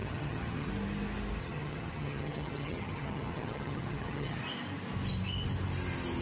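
Road traffic: a steady rumble of passing vehicle engines and tyres, swelling a little about five seconds in.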